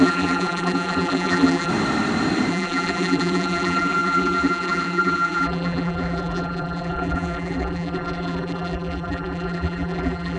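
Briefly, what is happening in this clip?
AV-8B Harrier II's Rolls-Royce Pegasus turbofan running as the jet taxis: a steady rumble with a high whine. The sound changes abruptly several times.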